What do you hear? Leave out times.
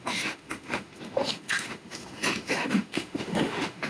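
Close-up eating sounds of a person eating very hot noodle soup.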